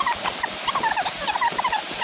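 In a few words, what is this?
bird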